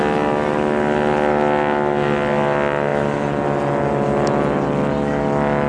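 Engine of a single-engine propeller aerobatic plane droning steadily, with a slight slide in pitch about halfway through as it passes.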